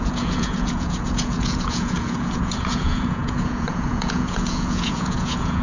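Light, irregular clicks and ticks of a Torx screwdriver driving the two screws that hold the fuel sensor into a new fuel filter, over a steady low hum.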